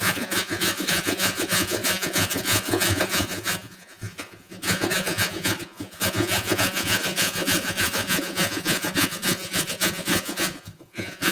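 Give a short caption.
Carrot being grated on a stainless steel box grater: rapid, continuous rasping strokes, broken by a few brief pauses.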